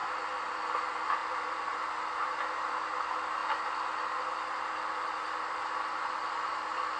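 Steady hiss with a low constant hum, and faint ticks about one and three and a half seconds in.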